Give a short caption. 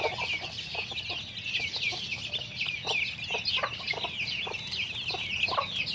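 A flock of young chicks peeping constantly, with hens clucking in short calls.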